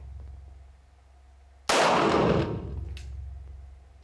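A single 9mm Luger pistol shot about two seconds in, from a 2011-style HPS Fivetac firing a 115-grain round-nose load: a sharp crack followed by a long echoing tail off the walls of an indoor range. A faint click comes about a second after the shot.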